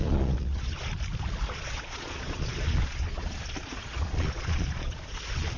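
Lake water sloshing and splashing around a person wading in the shallows, with wind buffeting the microphone.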